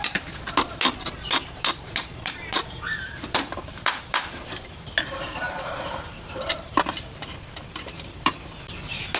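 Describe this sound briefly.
Hand hammer striking a red-hot steel bar held in tongs on a small steel post anvil.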